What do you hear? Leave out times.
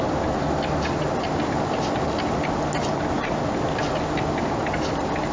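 A flock of grey partridges foraging, with many short, high ticks scattered irregularly, over a steady low background hum.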